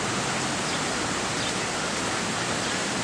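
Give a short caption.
Steady, even rushing of fast-flowing floodwater from a creek running high in flood.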